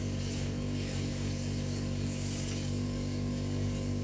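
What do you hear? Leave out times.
Plasma cutter with a built-in air compressor cutting a steel plate.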